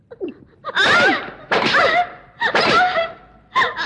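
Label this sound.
human cry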